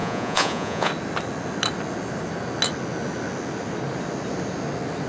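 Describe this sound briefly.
A series of about nine sharp clicks and knocks at irregular intervals.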